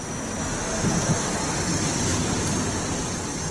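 Steady outdoor background noise: an even hiss with a low rumble underneath, with no clear event standing out.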